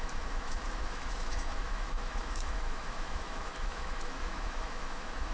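Steady low hum with a few faint ticks and crackles as a soldering iron presses copper desoldering wick onto a circuit-board solder joint.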